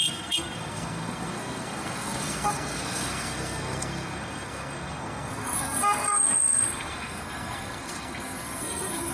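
Busy town street traffic with cars passing, and a vehicle horn tooting in a quick run of about five short beeps right at the start. A second, longer pitched honk sounds about six seconds in.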